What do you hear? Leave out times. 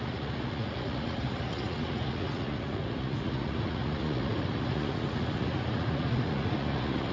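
Diesel locomotives of Victorian P, T and S classes hauling a loaded grain train, their engines running with a steady drone that grows louder as the train approaches.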